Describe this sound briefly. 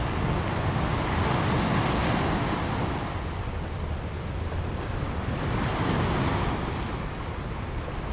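Ocean surf.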